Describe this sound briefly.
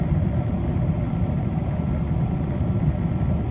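Steady cabin noise inside a Boeing 777-200 airliner in flight: a low roar of airflow and jet engines, with a few faint steady tones above it.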